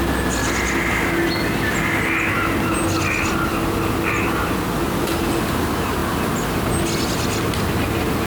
Scarborough, UK - Summer, St Mary's Church, Scarborough, UK
Binaural field recording at St Mary's Church, Scarborough, UK. Slight wind noise. Birds, seagulls, church bells